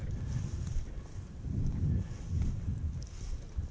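Wind buffeting the microphone in uneven gusts, with dry grass rustling as the person carrying the camera walks through the field.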